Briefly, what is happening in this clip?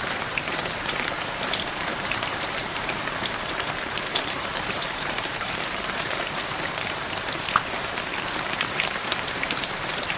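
Steady rain falling into a shallow puddle on grass: a constant hiss of many small drop splashes, with an occasional louder single drop.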